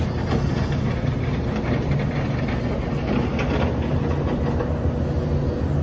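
A GE GFD55ESSNWW dryer running empty: a steady rumbling whir from the tumbling drum and exhaust blower. Near the end it cuts off with a click and the noise falls away quickly; the cycle has ended early, which the owner puts down to a button pressed by accident.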